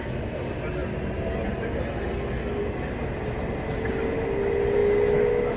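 Electric local train accelerating away from a station, heard inside the car: a low running rumble, joined from about three and a half seconds in by a motor whine that slowly rises in pitch as the train gathers speed.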